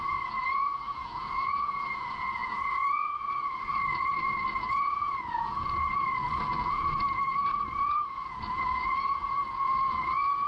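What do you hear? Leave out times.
Kitefoil hydrofoil singing: a steady, high whistling whine with an overtone, its pitch wavering slightly, over low rumbling wind noise on the microphone.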